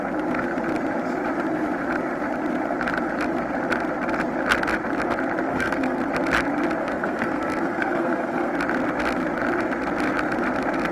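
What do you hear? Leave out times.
Steady wind rush and road-tyre noise on the microphone of a camera riding on a road bike at race speed in a group of cyclists, with a few sharp clicks.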